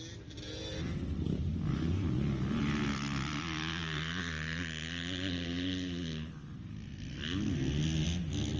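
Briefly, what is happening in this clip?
Dirt bike engines running and revving repeatedly, with voices talking over them.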